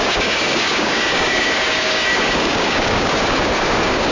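Helicopter in a hover during a hoist: a steady, loud rush of rotor and engine noise with a thin high whine running through it.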